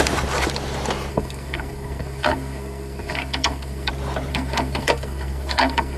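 Irregular sharp plastic clicks and taps as hands work the plastic radio dash kit in the dash opening, about ten in all with the loudest near the end, over a steady low hum.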